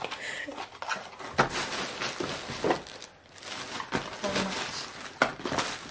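Plastic bags and wrapping crinkling and rustling as items are handled and dug out of a packed suitcase, with many small sharp crackles.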